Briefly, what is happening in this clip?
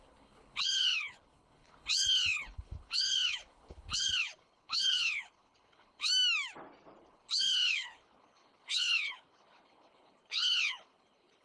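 Domestic cat meowing again and again.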